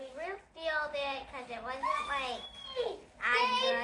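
A young child's voice making drawn-out sounds that glide up and down in pitch, with no clear words.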